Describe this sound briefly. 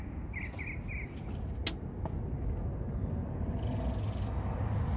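A bird calling in a quick series of short, high notes in little groups of two or three, over a steady low rumble.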